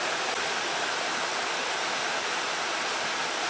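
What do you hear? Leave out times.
Rushing water of a rocky mountain stream running over small cascades, a steady even rush.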